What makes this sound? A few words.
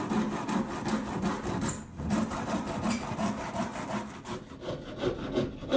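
hand saw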